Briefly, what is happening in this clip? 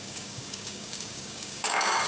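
Chorizo, onion and garlic sizzling steadily in a frying pan, with about six short, sharp handling noises scattered over it.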